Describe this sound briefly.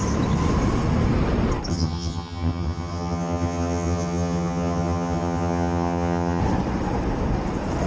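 A go-kart's motor heard from onboard while lapping, its pitch rising and falling again and again as it accelerates out of corners and eases off into them.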